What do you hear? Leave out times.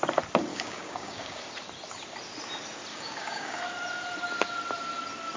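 A steady, high-pitched, pulsing insect buzz, over the sounds of kayak paddling: water stirring and a few sharp knocks of paddle on hull.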